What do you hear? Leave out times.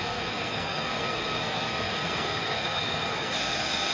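F-35B's Pratt & Whitney F135 jet engine running at low power on the ground: a steady whine with high whistling tones over a rushing hiss.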